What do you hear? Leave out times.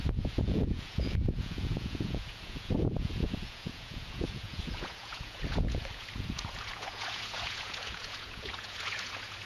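Wind buffeting the microphone in uneven gusts.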